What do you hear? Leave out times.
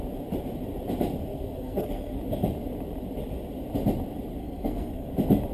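A diesel local train running along the line, heard from inside the carriage.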